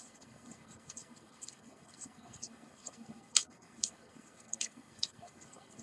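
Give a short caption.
Stack of baseball trading cards being flipped through by hand: faint, irregular clicks and scratches of card edges sliding off one another.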